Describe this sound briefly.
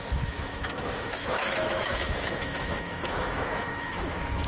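A wheeled metal lawn leveller being pushed through topdressing sand, its frame scraping and dragging the sand across the lawn.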